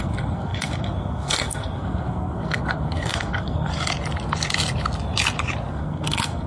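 A big cat crunching through raw meat and bones: irregular sharp cracks and crunches, about a dozen, the loudest a little over three seconds in.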